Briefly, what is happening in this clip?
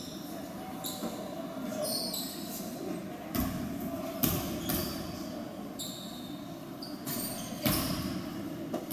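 Basketball court sounds in a large gym: sneakers squeaking in short bursts on the hardwood floor, a basketball bouncing with a few sharp thuds, over a steady hall murmur.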